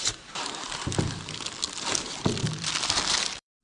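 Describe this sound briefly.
Plastic wrapping crinkling and a cardboard box rustling as a portable power station and its accessories are handled and lifted out of the packaging, with a few sharp knocks.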